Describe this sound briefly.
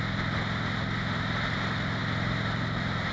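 Harley-Davidson Fat Bob's V-twin engine running under way at road speed, over a steady rush of wind and road noise.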